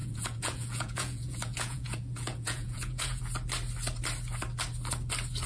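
Deck of oracle cards being shuffled by hand, a run of short card clicks and slaps at about three a second, over a steady low hum.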